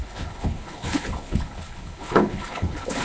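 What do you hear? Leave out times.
Irregular knocks and thumps on an aluminum fishing boat.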